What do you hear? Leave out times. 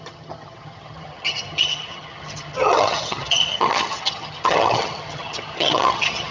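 A tennis ball struck with rackets and bouncing on a hard court.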